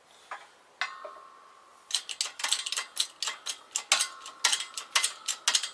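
Hydraulic bottle jack on a 20-ton shop press being pumped by its handle, pressing a bushing into a control arm. There are a couple of metal clanks, one ringing briefly, and then from about two seconds in, a rapid run of sharp clicks, about four a second, from the pump strokes.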